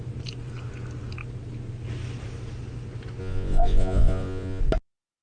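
Fingers handling a tiny plastic model part: a low hum with a few faint clicks, then louder rubbing and rumbling handling noise for about a second and a half, ending in a sharp click just before the sound cuts out to silence.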